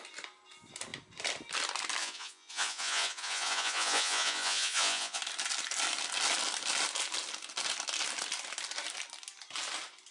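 Crinkly plastic wrapper of a packaged croissant being pulled open and crumpled by hand. Scattered crackles build into a dense, loud run of crinkling about two and a half seconds in, which stops shortly before the end.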